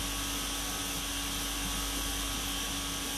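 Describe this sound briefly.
Steady low background hum with a constant faint tone and no change in level.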